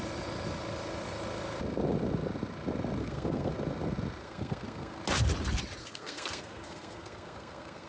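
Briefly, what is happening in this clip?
A portable generator running steadily under the microwave's load.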